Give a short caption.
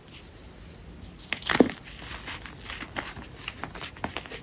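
Reformed gym chalk blocks crushed between the fingers.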